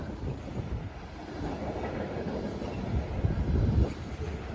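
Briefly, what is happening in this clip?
Freight train cars rolling past: steel wheels rumbling and clicking over the rails as tank cars and covered hopper cars go by.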